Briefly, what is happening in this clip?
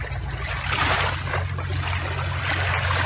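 Small waves lapping and washing onto the shore.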